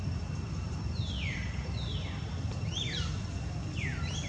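Four short, high-pitched animal calls about a second apart, each sliding down in pitch, over a steady low rumble and a faint steady high whine.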